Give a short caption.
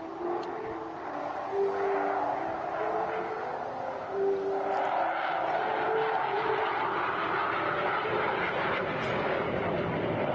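Hawker Hunter F.58A jet flying past during a display.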